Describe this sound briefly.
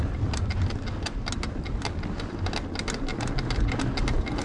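Mountain bike rolling over a wooden plank boardwalk: the tyres clatter across the slats in a rapid, continuous run of clicks and knocks, with the bike rattling.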